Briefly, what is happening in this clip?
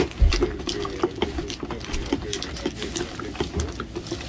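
A bar of soap rubbed against a metal box grater.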